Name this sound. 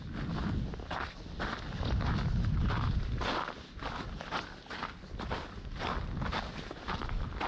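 footsteps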